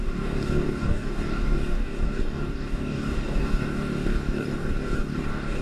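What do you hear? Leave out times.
Steady drone of running engine machinery, with a constant whining tone over a low, unsteady rumble.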